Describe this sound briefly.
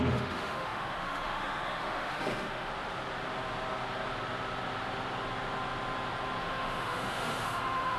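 Steady hum of a sheet-metal folding machine running while a steel strip is bent on it.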